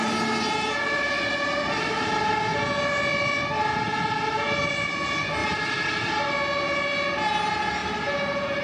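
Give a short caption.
Several German fire engines' two-tone sirens (Martinshorn) sounding at once at different pitches, each alternating between a high and a low tone, over the running of the trucks' diesel engines.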